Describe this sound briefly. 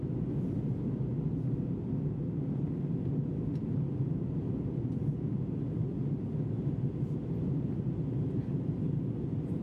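Steady cabin noise inside an Airbus A321-200 descending on approach: a constant low rumble of the engines and airflow heard through the fuselage, with no change in level.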